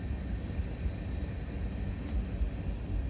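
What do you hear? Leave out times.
Freight train of tank cars and covered hoppers rolling past at steady speed: a continuous rumble of wheels on rails, with a faint high steady tone over it.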